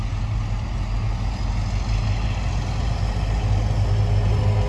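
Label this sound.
diesel locomotive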